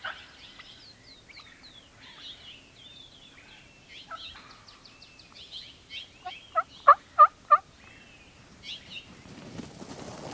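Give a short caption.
Gould's wild turkeys calling.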